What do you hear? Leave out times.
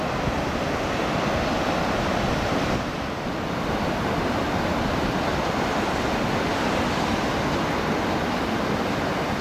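Large ocean waves breaking in a steady, noisy wash, with wind rumbling on the microphone.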